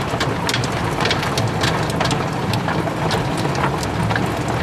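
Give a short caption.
Hailstorm with rain: a steady hiss of falling rain with many scattered, sharp clicks and knocks of hailstones striking hard surfaces.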